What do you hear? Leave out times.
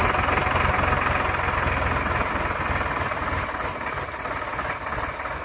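Tractor's diesel engine running steadily as it pulls a tine cultivator between crop rows.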